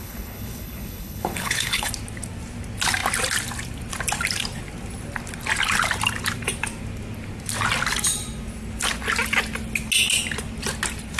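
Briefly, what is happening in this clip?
Bath water splashing and dripping in many short, irregular bursts while a baby monkey is bathed.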